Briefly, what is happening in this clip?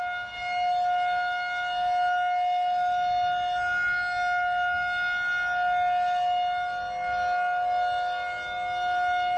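Federal Signal 2001-130 rotating outdoor warning siren sounding a steady, loud single pitch: the Alert signal of its monthly test. Its loudness swells and dips as the rotating horn sweeps around.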